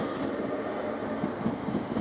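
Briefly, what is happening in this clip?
Southeastern electric multiple-unit train running past close by on the near track, its wheels clattering rhythmically over the rail joints.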